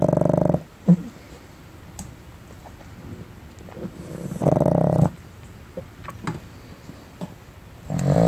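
Pug snoring in her sleep: three snores about four seconds apart, the last one the longest.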